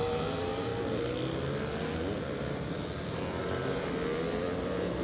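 Racing motorcycle engines running hard at high revs, several engine notes overlapping. Their pitch falls in the first second and rises again near the end as the bikes come off and back onto the throttle through the corners.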